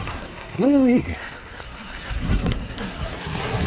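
Mountain bike rolling downhill over loose rock and gravel, with rattling and ratchet-like clicking from the bike. About a second in, a short hummed voice sound from the rider rises and falls in pitch and is the loudest thing.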